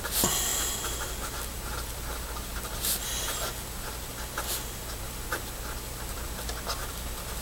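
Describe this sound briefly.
Fountain pen with a medium steel nib writing on Rhodia paper: small, soft nib scratches as the letters are formed, over a steady low hum.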